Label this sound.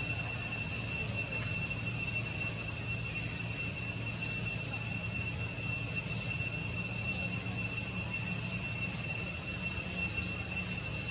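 insects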